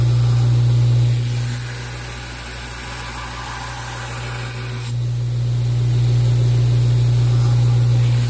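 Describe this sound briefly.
Wilmont LB1000 2x72 belt grinder running, its motor humming steadily while a steel knife blade is ground against the abrasive belt.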